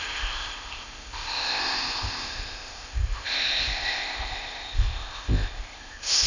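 Slow, deep breathing through the nose in imitation of Darth Vader's respirator, in long hissy breaths of about two seconds each. A couple of low thuds come near the end.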